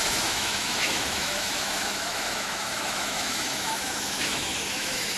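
Concrete pump machine running: a steady, dense mechanical noise over a constant hum.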